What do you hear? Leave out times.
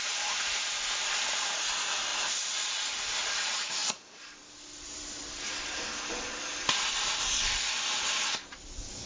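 Plasma cutter cutting through the dishwasher's sheet-steel frame: a loud, steady hiss of the arc and air jet.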